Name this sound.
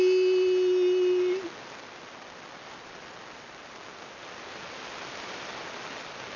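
rain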